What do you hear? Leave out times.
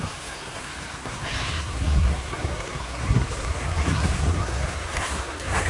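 A stream running, a steady rush of water.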